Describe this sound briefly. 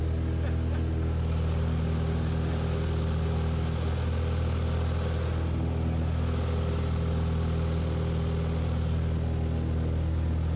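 Cessna 172's piston engine and propeller droning steadily in flight, heard loud from inside the cabin, with a hiss of rushing air over it.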